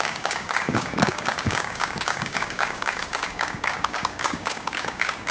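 Light applause by hand: separate, irregular hand claps, several a second, from a small group.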